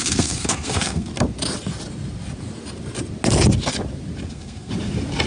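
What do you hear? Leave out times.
Paper and card being handled on a newspaper-covered table. A few sharp knocks and clicks come first.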